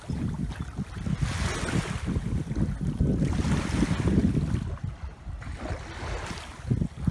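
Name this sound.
waves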